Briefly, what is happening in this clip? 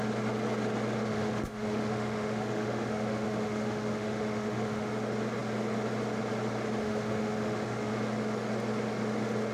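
TIG welding with a Lincoln TIG 200 welder.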